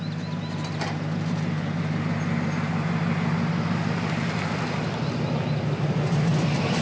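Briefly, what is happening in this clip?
Motor vehicle engine.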